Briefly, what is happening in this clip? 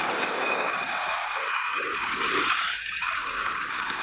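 Metal lathe turning at slow speed while a 5/8-inch twist drill in the tailstock chuck bores into the workpiece, peeling off long spiral chips.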